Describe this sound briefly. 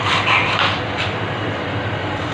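Knife cutting and scraping a capsicum (bell pepper), a few short crunching scrapes over a steady low hum.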